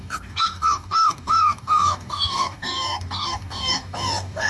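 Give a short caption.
A pit bull puppy gives three short, loud, growly barks.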